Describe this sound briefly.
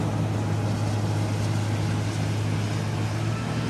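Heavy diesel engines of road-milling machinery and dump trucks running steadily.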